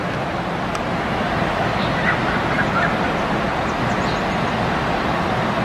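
Steady rushing of water from a small landscaped waterfall running over rocks, with a few faint bird chirps about halfway through.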